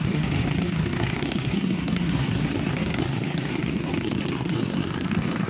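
Small single-seat race cars on a dirt oval, their engines running together as a pack at racing speed. The sound is steady and fades slightly as the cars pull away.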